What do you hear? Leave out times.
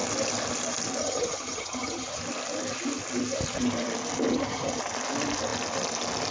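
A little water being added to a pan of fish curry, which simmers with a steady, even wet sizzle.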